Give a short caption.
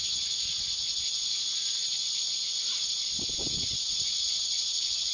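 Steady, high-pitched chorus of insects droning outdoors.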